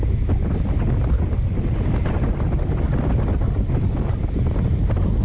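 Loud, steady wind noise buffeting the microphone of a bicycle-mounted camera on a fast descent at about 40 km/h. It is a deep, constant rush, with scattered faint ticks through it.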